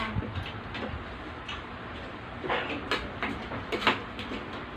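Spoon and fork clinking and scraping on ceramic plates during a meal: scattered, irregular light clicks, a few sharper ones in the second half.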